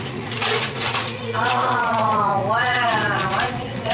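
Two drawn-out, high-pitched vocal cries about halfway through, the second rising and then falling, like a whine or meow.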